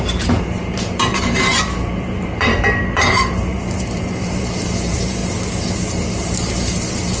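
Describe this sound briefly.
Butter melting and sizzling in a nonstick frying pan under a grilled cheese sandwich.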